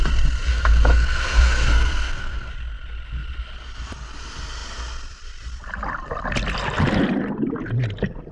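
Water lapping and splashing around a small boat, turning splashier from about six seconds in, with wind rumbling on the microphone for the first couple of seconds.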